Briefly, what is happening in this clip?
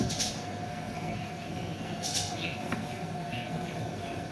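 A knife slicing raw red meat on a wooden cutting board: short scraping strokes and a few sharp knocks of the blade on the board.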